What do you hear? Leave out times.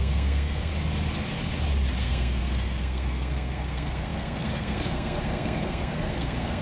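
Scania N94UB single-deck bus under way, its diesel engine rumbling and swelling under power.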